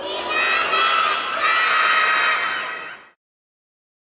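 A crowd of children's voices shouting and cheering together. It starts abruptly and fades out after about three seconds.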